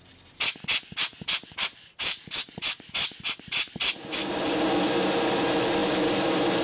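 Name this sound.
primer spray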